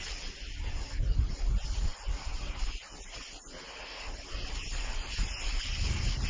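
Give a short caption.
Ryobi 1600 psi electric pressure washer's turbo nozzle blasting a water jet onto moss-covered asphalt roof shingles: a steady hiss of spray, with a low rumble that swells at times.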